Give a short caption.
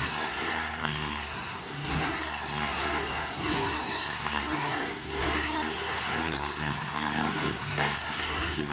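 Radio-controlled aerobatic helicopter flying stunts: a steady drone of its motor and spinning rotors, with a high whine that wavers up and down in pitch as it manoeuvres.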